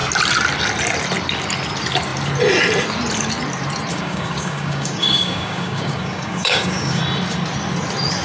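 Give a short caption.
Water being poured and splashing into a ceramic mug and a stainless steel pressure cooker while cups of water are measured in, with three sharp clinks of the mug against the steel pot over a steady low hum.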